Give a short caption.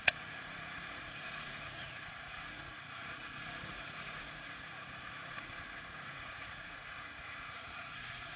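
ATV (four-wheeler) engine running at a steady speed while riding.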